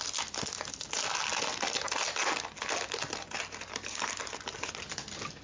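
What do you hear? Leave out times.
Foil wrapper of a trading-card pack torn open and crinkled by hand.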